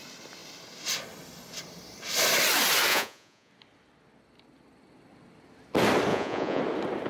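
Firework rocket launching with a loud whoosh lasting about a second, after a couple of small pops. About five and a half seconds in it bursts with a sudden bang, and the noise of the burst tails off slowly.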